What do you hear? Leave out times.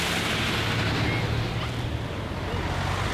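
A vehicle passing close by on a wet road.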